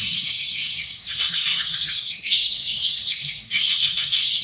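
Insects chirring steadily in the vegetation, a constant high whine over a fine pulsing buzz.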